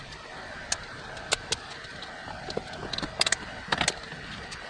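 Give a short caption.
Sharp clicks and taps from a flexible plastic curtain track with a metal core as it is uncoiled and pressed up against the ceiling.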